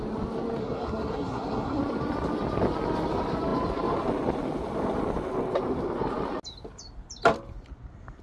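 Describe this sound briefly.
Electric bike being ridden: tyre and wind noise with a faint motor whine that drifts up and down in pitch.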